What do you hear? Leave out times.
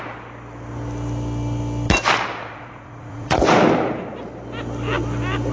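Plastic soda bottles pumped with air to about 100 psi bursting.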